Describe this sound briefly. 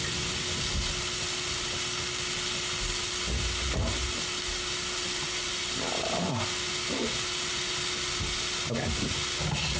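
Ground pork frying in a hot skillet over garlic and ginger.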